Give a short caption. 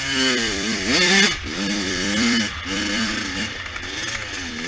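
A 100cc dirt bike engine being ridden hard, its pitch rising and falling over and over as the throttle is worked and gears are changed, with a few short rushes of noise in between.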